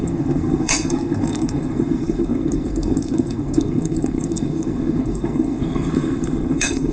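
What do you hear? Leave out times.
A metal spoon scooping a soft vegetable filling and clinking against the dishes as it is spooned into fried aubergine halves in a pan.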